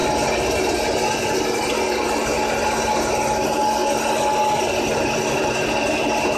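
Rowe Silver Screen popcorn vending machine running its popping cycle: a steady mechanical hum and whir with a constant low tone. The corn is heating and has not yet started to pop.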